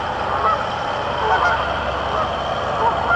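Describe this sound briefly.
A flock of Canada geese honking, with many short calls overlapping and repeating throughout.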